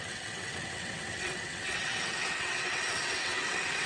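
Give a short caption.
Bandsaw running and cutting wood as pieces are fed through the blade: a steady high whine over a loud rushing noise.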